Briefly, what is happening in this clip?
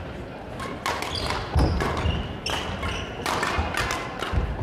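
Badminton rally.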